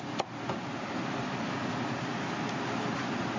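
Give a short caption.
Steady commercial-kitchen background noise.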